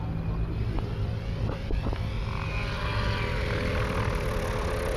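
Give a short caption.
Radio-controlled model helicopter flying overhead.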